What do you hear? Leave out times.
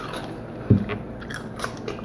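Takis rolled tortilla chips being bitten and chewed.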